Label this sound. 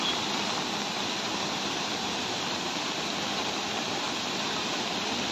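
waterfall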